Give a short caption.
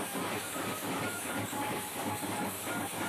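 A street drum band of strap-slung, metal-shelled side drums and bass drums beaten with sticks in a fast, dense, continuous rhythm. A few high held tones sound faintly above the drumming.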